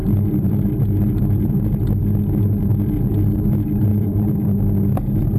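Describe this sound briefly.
Wind buffeting and road rumble on a bicycle-mounted GoPro Hero 2 as the bike rolls along a paved street: a loud, steady, low rumble.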